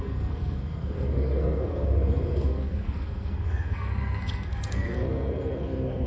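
Cats yowling while mating: long, low, drawn-out calls, two in a row, with a higher-pitched call between them.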